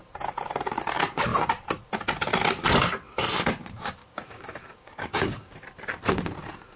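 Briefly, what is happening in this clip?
Scissors cutting through a large sheet of patterned scrapbooking paper: a run of irregular snips mixed with the crackle and rustle of the sheet being handled.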